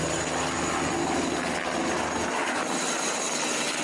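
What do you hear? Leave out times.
Eurocopter Tiger attack helicopter's twin MTR390 turboshaft engines and four-blade rotor at take-off power as it lifts off, hovers and climbs away, with a steady high turbine whine over the rotor noise.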